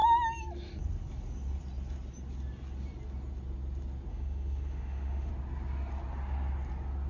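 A woman's high, wavering squealed note lasting about a second, then the low, steady rumble of a car idling, heard from inside the cabin.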